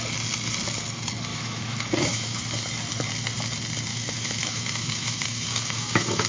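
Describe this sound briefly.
Chopped onion, garlic and ginger sizzling as they fry in hot oil in a stainless steel pot, with the scrape and tap of a silicone spatula stirring them.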